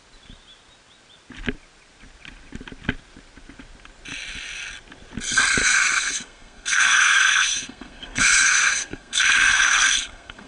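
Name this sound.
skateboard wheels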